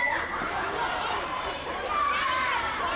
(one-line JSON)
{"title": "St. Mary Abbots Gardens, Drayson Mews, Kensington, London, UK - St. Mary Abbots Gardens school playground", "date": "2019-05-07 13:27:00", "description": "Lunch in the park next to a school playground", "latitude": "51.50", "longitude": "-0.19", "altitude": "20", "timezone": "Europe/London"}